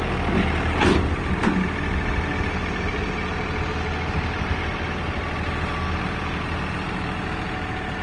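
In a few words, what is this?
tractor engine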